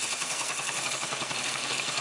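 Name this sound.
truck engine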